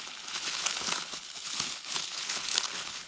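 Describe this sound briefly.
Plastic bubble wrap crinkling and crackling as it is pulled off a coilover's top mount by hand.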